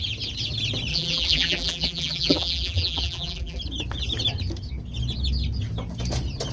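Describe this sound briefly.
A flock of about forty five-week-old kampung chicks peeping nonstop, many high calls overlapping, with a low hum underneath and a few knocks.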